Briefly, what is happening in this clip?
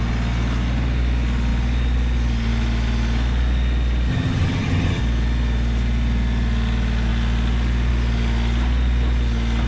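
Kioti CK3510 compact tractor's three-cylinder diesel engine running steadily during loader work.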